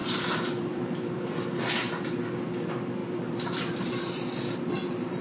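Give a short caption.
A spatula scraping and tipping nuts and dried fruit out of a stainless-steel mixing bowl onto granola on baking sheets.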